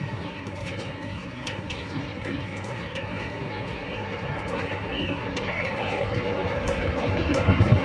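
Birds chirping over a steady rumble that slowly grows louder as a high-speed train approaches along the line.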